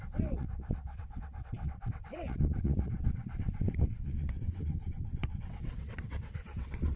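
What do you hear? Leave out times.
Young rottweiler panting with his mouth open after running in the play.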